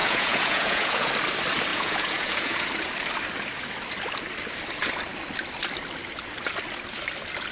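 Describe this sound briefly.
Rainwater runoff rushing over stones in small hillside channels, a steady flow of water swollen by heavy rain.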